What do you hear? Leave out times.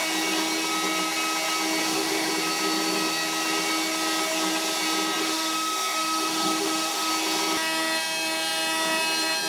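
Belt grinder running with a sword pommel being ground against the abrasive belt: a steady hiss of abrasive on metal over the machine's hum.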